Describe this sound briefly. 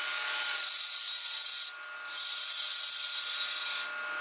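Turning tool cutting the face of a bamboo piece spinning on a lathe: a steady scraping hiss over a faint steady whine, with a few brief breaks in the cut.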